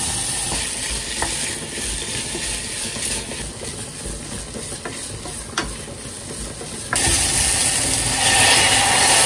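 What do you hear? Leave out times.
Food sizzling in a frying pan while a utensil stirs it, with sharp clicks of the utensil against the pan.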